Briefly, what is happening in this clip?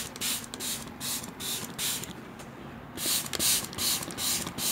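Hand trigger spray bottle squirted over and over onto houseplant leaves.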